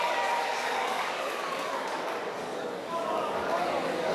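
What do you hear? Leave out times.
Voices shouting at ringside during a boxing bout, several overlapping, with a few dull thuds from gloves and feet on the canvas.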